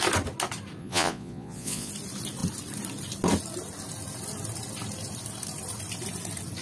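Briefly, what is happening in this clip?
Kitchen tap running into a stainless steel bowl in the sink while hands rinse food in it.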